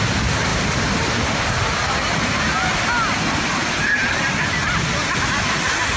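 Beach ambience: a steady rumble of wind on the microphone and breaking surf, with faint distant voices and calls from people on the beach.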